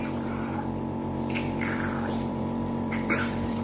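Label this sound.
suction machine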